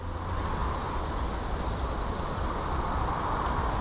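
Steady outdoor background noise: a rushing hiss over a deep, fluttering rumble, building up over the first second and then holding steady.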